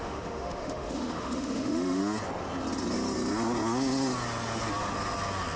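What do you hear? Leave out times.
Yamaha YZ125X two-stroke dirt bike engine under load, revving up and falling back again and again as the throttle is worked and gears change through the lap.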